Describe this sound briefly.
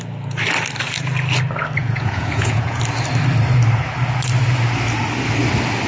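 Dry palm fronds and leaf litter crackling and rustling in scattered short clicks as a hand rummages through them, over a steady low hum.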